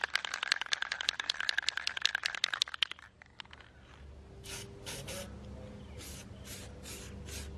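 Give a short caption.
Aerosol can of Rust-Oleum Crystal Clear Enamel.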